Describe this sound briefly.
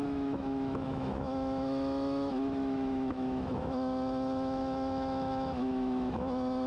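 Yamaha R6's inline-four engine through an Akrapovic exhaust, running steadily while the bike cruises. The pitch sags slowly with a few brief dips.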